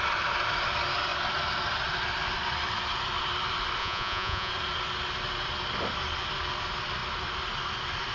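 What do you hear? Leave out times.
HO scale model train passing: a DCC sound-equipped diesel locomotive's engine sound with the hiss of wheels rolling on the track.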